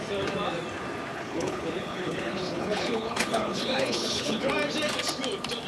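Indistinct voices talking in the background, with a few sharp clicks.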